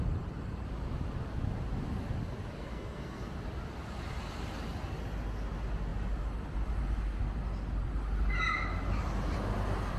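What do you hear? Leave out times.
Street traffic ambience.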